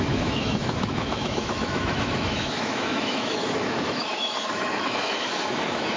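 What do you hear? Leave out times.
Double-stack intermodal well cars of a freight train rolling past close by, steel wheels clattering over the rail joints in a steady loud rush.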